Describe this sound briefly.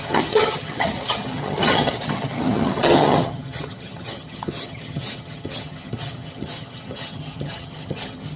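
Hands rubbing and squeezing an inflated latex balloon, making rubbery squeaks.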